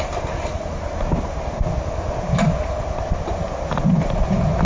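Footsteps on gravel and the rustle of gear as the wearer walks, with a few scattered sharp clicks and knocks over a low rumble.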